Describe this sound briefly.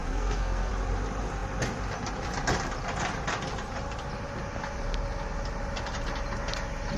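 Hyundai crawler excavator running steadily on diesel as it drives up onto a lowbed truck trailer, with scattered clanks and knocks of its steel tracks on the trailer deck and ramps.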